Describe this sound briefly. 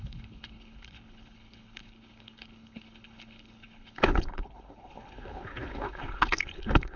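Rubber-band speargun fired underwater.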